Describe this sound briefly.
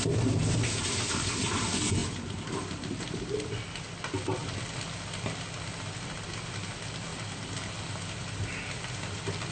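Freshwater shrimp sizzling as they dry-fry in a pan.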